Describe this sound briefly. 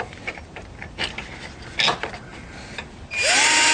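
Cordless drill driving in the battery hold-down bracket's bolt in two short runs.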